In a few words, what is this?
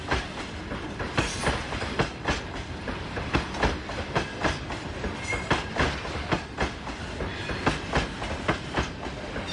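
freight train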